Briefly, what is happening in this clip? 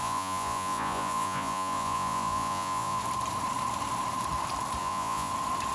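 Food frying in oil in a pan: a steady sizzle with a few scattered pops, over a constant high whine.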